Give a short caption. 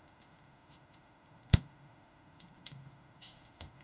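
LEGO bricks being handled and snapped together: irregular sharp plastic clicks.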